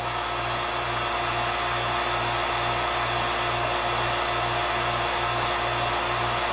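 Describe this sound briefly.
Vacuum pump running steadily while pulling a deep vacuum, around 100 microns, on a refrigerant hose.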